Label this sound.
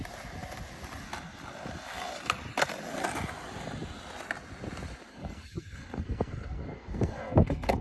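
skateboard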